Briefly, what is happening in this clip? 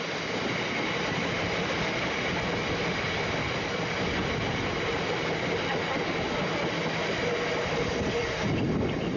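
Double-headed GBRf Class 66 diesel freight train passing close by with loaded bogie sand hopper wagons.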